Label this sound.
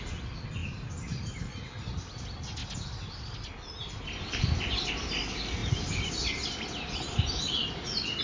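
birds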